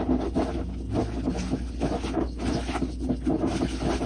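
Wire whisk stirring flour into thick cookie batter in a mixing bowl: a run of quick, irregular scraping strokes with a couple of louder clicks of the whisk.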